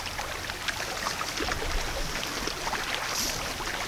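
Wind rumbling on the microphone over the rush of river water, with scattered small clicks and rustles of handling; a louder patch about one and a half seconds in.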